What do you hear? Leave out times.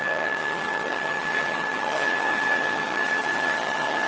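Double-decker passenger train moving slowly past along the platform: a steady rushing noise with a high, steady whine over it.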